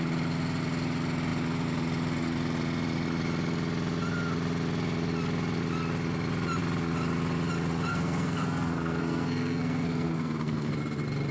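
Snedden M7 ultralight aircraft's engine and propeller running steadily at idle, easing off slightly near the end.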